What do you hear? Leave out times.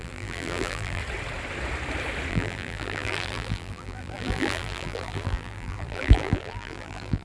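Small waves washing onto a sandy shore, a steady soft surf. Sharp low thumps on the microphone, about a dozen in all, stand out above it at irregular moments.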